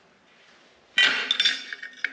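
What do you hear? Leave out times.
Metal parts clattering onto a steel welding table.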